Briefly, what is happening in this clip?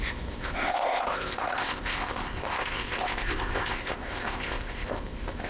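Hands handling a trading-card starter set's plastic and card packaging up close.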